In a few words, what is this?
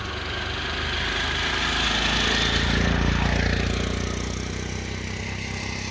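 auto-rickshaw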